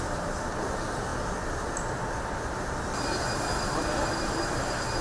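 Steady mechanical din of an aircraft carrier's hangar bay, a dense rumbling noise, with a faint high-pitched whine joining about three seconds in.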